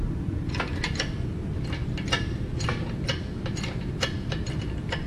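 Chain hoist clicking as it lifts the clutch-pack assembly out of a John Deere 7320 IVT transmission case: sharp metallic clicks of the pawl and chain links, roughly two a second at an uneven pace, over a steady low rumble.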